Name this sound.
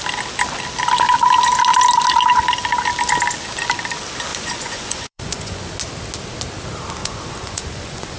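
pouring water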